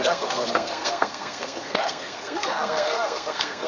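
Several people talking in the background, with no clear words, and a few sharp clicks scattered through.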